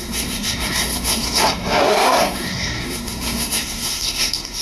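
Kitchen knife cutting through raw bacon rashers on a wooden chopping board: faint repeated strokes of the blade against the board, with one louder rubbing sound about two seconds in.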